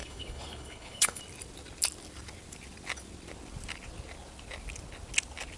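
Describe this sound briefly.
Close-miked chewing and biting of grilled sausage: wet mouth sounds with many short, irregular clicks.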